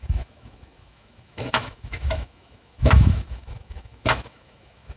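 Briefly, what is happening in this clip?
Kitchen knife chopping green chili peppers on a plastic cutting board.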